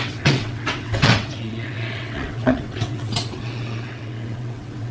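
A handful of short knocks and clicks, the loudest about a second in and a cluster near three seconds, over a steady low hum.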